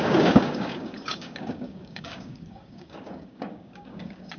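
A loud knock right at the start, then a rush of noise fading over about a second, followed by scattered light metallic clinks and rattles.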